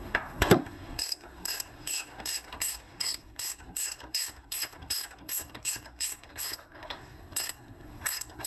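A hand socket ratchet clicks in quick repeated strokes, about three a second, as it backs out a loosened front brake caliper bolt. There is a brief pause about six and a half seconds in. A single knock comes about half a second in.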